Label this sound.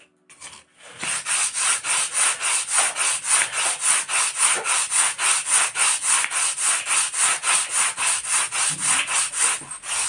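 sanding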